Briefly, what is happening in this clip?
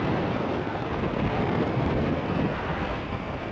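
Loud, steady wind rushing over the microphone of a camera travelling along a road at speed.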